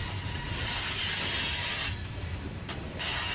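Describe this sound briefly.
Loaded rock hopper cars rolling past on steel wheels.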